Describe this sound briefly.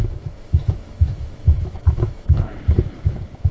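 Small precision screwdriver working the tiny screws of a laptop's metal SSD shield plate.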